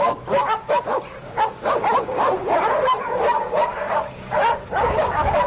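Many dogs barking, yipping and whining at once, a continuous din of overlapping yelps from dogs confined in a shelter.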